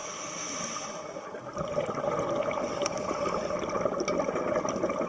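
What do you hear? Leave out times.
Scuba diver breathing through a regulator.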